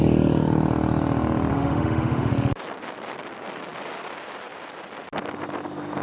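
A motor vehicle engine running loudly and steadily for about three seconds, then cutting off abruptly. Quieter rushing noise follows, and a fainter engine hum starts near the end.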